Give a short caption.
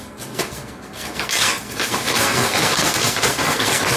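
Paper bags being handled.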